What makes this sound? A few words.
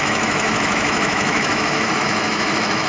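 backhoe loader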